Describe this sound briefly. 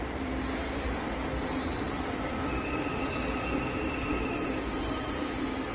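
Metro train pulling into a station platform, with a steady rumble and high squealing tones that come and go.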